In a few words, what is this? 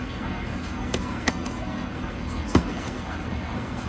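speaker handling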